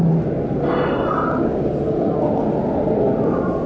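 Steady low rumble of a busy airport terminal corridor, with brief snatches of distant voices.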